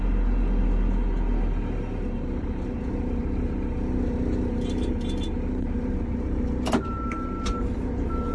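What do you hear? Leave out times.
A backhoe's diesel engine running steadily, heard from inside the cab.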